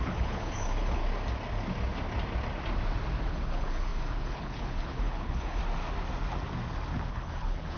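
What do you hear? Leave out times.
Heavy diesel dump truck engines pulling loaded trailers of crushed rock, running steadily under load with a deep rumble.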